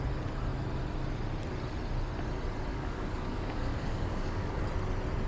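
City street traffic: a steady low rumble of cars passing on the road.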